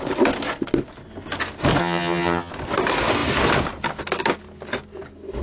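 Cardboard box and clear plastic packaging being handled, rustling and crinkling in two long stretches, then a few light sharp clicks near the end.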